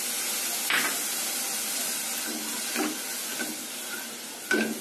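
Spiced masala sizzling steadily in a hot kadai as water goes in, the hiss slowly fading. A silicone spatula stirring knocks against the pan three times, loudest about a second in.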